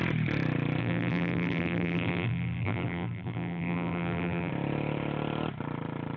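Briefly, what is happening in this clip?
A 50cc pit bike's single-cylinder engine revving hard close by as it pulls away.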